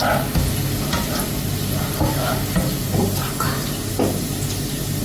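Vegetables frying in oil in a frying pan, a steady sizzle with a few light knocks of a utensil against the pan.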